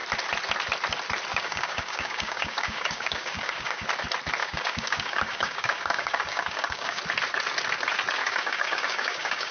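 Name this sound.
audience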